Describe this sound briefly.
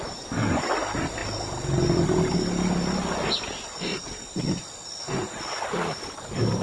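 Sound-designed dinosaur calls.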